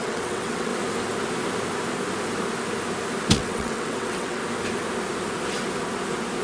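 Honeybees buzzing steadily in a dense hum, with a single sharp click about three and a half seconds in.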